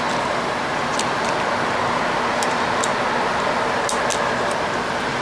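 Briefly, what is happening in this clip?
Steady background hiss with a few faint ticks.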